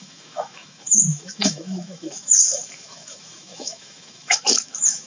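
Animal sounds: short high chirps recurring every second or so, a brief low grunt-like sound just over a second in, and a few sharp clicks.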